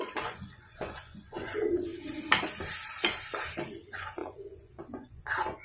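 A spoon stirring a watery vegetable curry in a metal pot, clinking and scraping against the pot in irregular knocks.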